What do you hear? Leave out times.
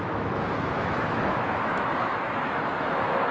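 Boeing 747-400's four jet engines at takeoff power during the takeoff roll and climb-out.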